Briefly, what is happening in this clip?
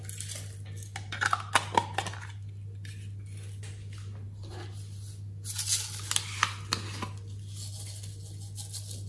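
Hard plastic slime containers being handled: scattered sharp clicks and short scrapes.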